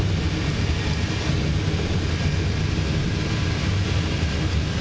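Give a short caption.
Steady rush of airflow around the cockpit of a Schleicher ASK 21 glider in flight, with no engine running; the rushing swells briefly a few times.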